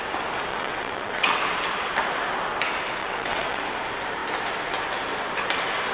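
Youth ice hockey game: a steady wash of rink noise with a string of short, sharp knocks and clacks, the strongest about one and a half seconds in and again about two and a half seconds in.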